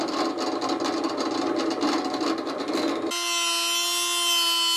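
A thin drill bit grinding through a fiberglass-wrapped rocket body tube, a gritty chattering noise; about three seconds in it gives way abruptly to the steady high whine of a Dremel rotary tool with a diamond cutting wheel slicing the fin slot, its pitch rising slightly near the end.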